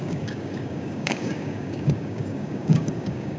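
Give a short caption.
Badminton rally.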